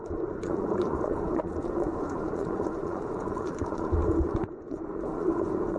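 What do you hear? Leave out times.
Muffled underwater sound picked up by a camera held below the surface.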